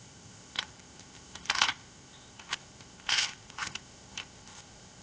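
Plastic Lego parts of a homemade candy-dispensing machine clicking and rattling as its lever and mechanism are handled: a few single clicks and two louder clattering bursts, the loudest about one and a half seconds in and another about three seconds in.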